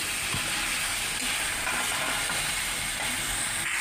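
Metal spatula stirring chicken pieces through thick masala in a metal karahi, giving a few light scrapes and taps against the pan over a faint sizzle. The sizzle grows louder near the end.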